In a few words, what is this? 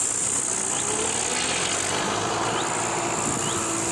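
insects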